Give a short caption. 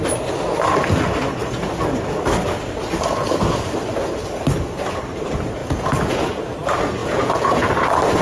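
Busy bowling alley: balls rolling down the lanes and pins clattering.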